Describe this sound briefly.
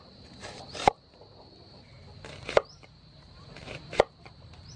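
Cleaver slicing an onion on a wooden cutting board.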